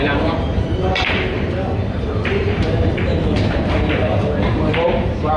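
Sharp clicks of carom billiard balls striking, one about a second in and another near the end, over indistinct voices.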